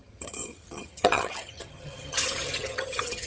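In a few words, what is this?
wire brush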